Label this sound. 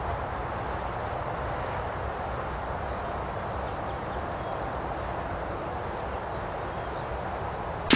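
rifle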